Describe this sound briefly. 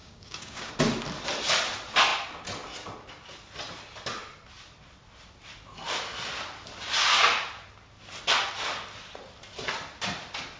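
Rigid extruded-polystyrene foam insulation board being handled and slid over another foam panel: irregular rubbing and scraping with light knocks.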